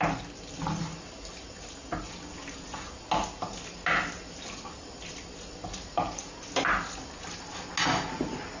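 Wooden spoon knocking and scraping against a stainless steel frying pan as pasta is stirred: about ten sharp, irregular knocks, the loudest about three quarters of the way through.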